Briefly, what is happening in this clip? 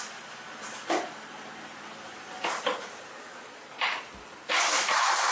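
Plastic toy dump truck clattering and scraping on a wood floor in irregular bursts, with a few sharp knocks, as a baby monkey pushes and tips it.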